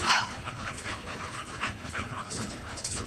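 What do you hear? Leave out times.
A dog panting close by, with scattered short noisy sounds.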